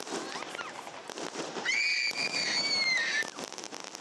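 Aerial fireworks shells bursting in a series of bangs and crackles. About two seconds in, a high whistling tone sounds over them for about a second and a half, dipping slightly at its end; it is the loudest thing heard.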